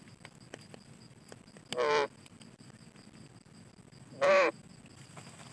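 A green parrot squawking twice, two short calls about two and a half seconds apart, the second louder.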